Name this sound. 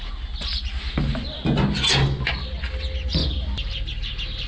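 tractor engine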